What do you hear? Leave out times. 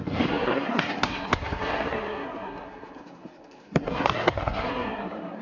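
Aerial fireworks.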